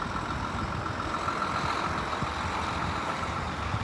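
Steady, distant rumble of the departing grain train's diesel locomotives, with wind buffeting the microphone.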